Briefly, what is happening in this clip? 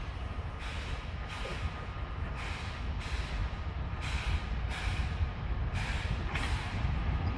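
Steam locomotive starting its train.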